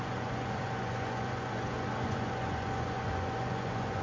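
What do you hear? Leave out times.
Steady room tone of a quiet cinema hall.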